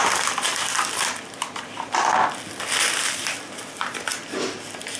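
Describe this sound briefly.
Clear plastic blister packaging and bubble wrap being pried open and handled: crinkling and crackling with many sharp clicks.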